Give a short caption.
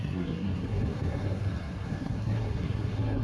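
Vehicle engine running at a steady speed with road and wind noise, heard from on board.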